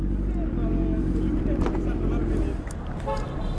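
Kawasaki Z900 inline-four engine idling steadily, with a short vehicle horn toot near the end.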